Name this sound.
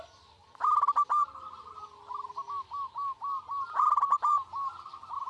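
dove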